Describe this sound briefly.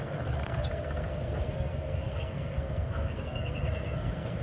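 Birds chirping faintly over a steady low rumble.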